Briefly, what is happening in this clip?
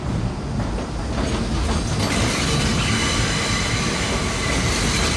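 New York City subway train pulling into the station and passing close by, with wheels and track rumbling and clattering and steady high squealing tones over them.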